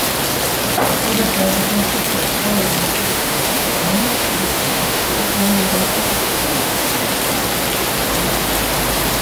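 Steady rain falling, an even hiss, with one sharp knock about a second in.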